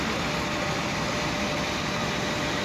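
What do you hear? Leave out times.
Steady machinery noise with a constant hum, unchanging throughout.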